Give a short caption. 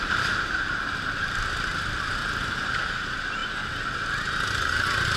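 Motorcycle engine running as the bike circles the wooden wall of death. It swells and fades.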